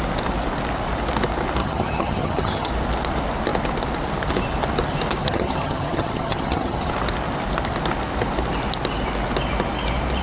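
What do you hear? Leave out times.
Steady rain falling, with individual drops ticking sharply close by. A few faint high-pitched calls come and go in the background.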